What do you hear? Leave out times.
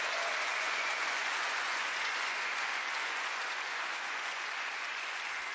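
A large lecture audience applauding.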